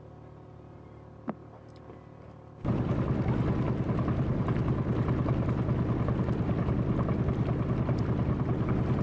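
A motorboat under way, its engine running and water rushing along the hull, loud and steady with a fast throb. It cuts in suddenly about two and a half seconds in, after a quiet hum and a single sharp click.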